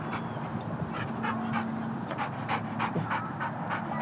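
White Labrador retriever panting open-mouthed: quick, even breaths, about four a second, starting about a second in.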